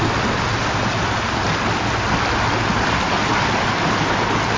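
Steady rushing of the floodwater-swollen French Broad River, an even roar of fast-moving water.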